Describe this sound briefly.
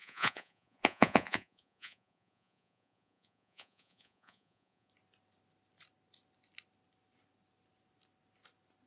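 Slime squeezed and pulled apart by hand, giving irregular sticky crackles, pops and crunches.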